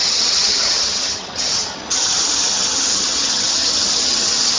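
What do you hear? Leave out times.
Gravity-feed spray gun hissing steadily as it sprays polyester primer, run at high air pressure to atomize through a large 1.7 mm tip.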